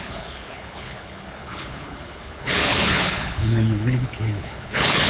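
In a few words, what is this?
breathing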